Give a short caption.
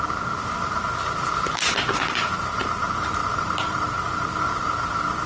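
Foil-lined snack bag being handled and torn open by hand, its metallized plastic crinkling. A few light handling clicks come first.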